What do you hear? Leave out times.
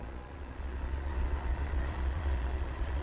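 A lead consist of GE C44-9W diesel-electric locomotives passing close by with a heavy, steady low engine rumble.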